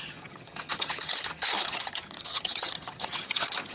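Foil trading-card pack wrapper crinkling and tearing open, in a run of crackling bursts starting about a second in.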